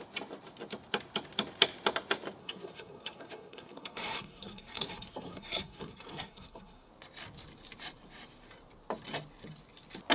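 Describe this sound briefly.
Sharp wooden knocks and taps on the log poles of a wood-frame shelter roof as they are worked and fitted.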